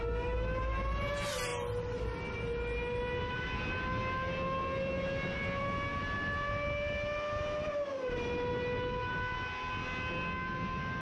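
Gordon Murray T.50s Niki Lauda's naturally aspirated Cosworth V12 running at very high revs, a high-pitched scream whose pitch climbs slowly and drops quickly twice, about one and a half seconds in and about eight seconds in. It eases off near the end.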